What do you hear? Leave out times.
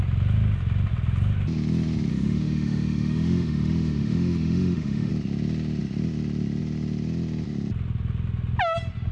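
Large adventure motorcycle engine running at low speed as the bike rolls slowly, its pitch wavering with the throttle.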